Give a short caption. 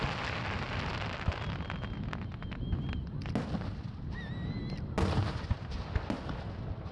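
Aerial fireworks display: shells bursting in about seven sharp bangs at irregular intervals over a continuous crackling hiss.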